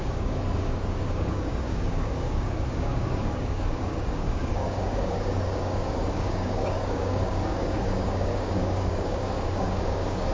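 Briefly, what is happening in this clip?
Cabin noise of a single-engine turboprop, a Cessna Grand Caravan, on final approach and landing: a steady drone of engine and propeller over a rush of air.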